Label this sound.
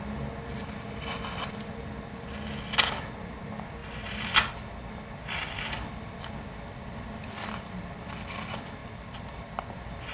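carving knife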